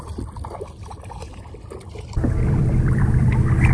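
Low background noise, then a sudden jump about two seconds in to louder water sound: water washing against a boat hull right at a waterline camera, with splashes from a hooked redfish thrashing at the surface near the end.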